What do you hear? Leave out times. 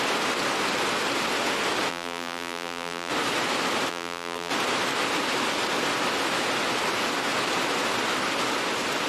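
Steady, dense rain.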